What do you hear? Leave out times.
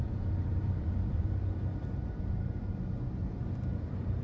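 Mercedes-Benz Tourismo coach under way, heard from inside the cabin: steady diesel engine hum and road rumble.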